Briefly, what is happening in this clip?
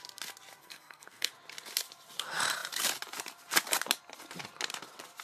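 Paper crinkling and tearing with irregular sharp crackles as a hand-made paper card pack is opened and its paper cards are pulled out and handled.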